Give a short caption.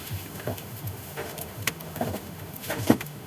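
Small wooden outrigger canoe on the sea: water lapping at the hull.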